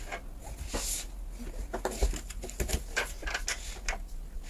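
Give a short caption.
Scattered light clicks, taps and rustles of small objects and packaging being handled.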